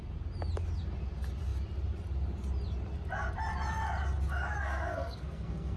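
A rooster crowing once in the middle, a call of about one and a half seconds in two parts, over a steady low rumble.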